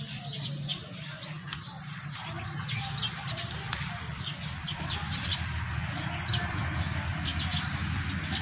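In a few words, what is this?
potting soil mixing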